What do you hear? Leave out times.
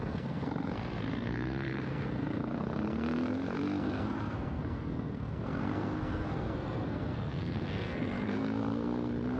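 Dirt bike engine running hard on a motocross track.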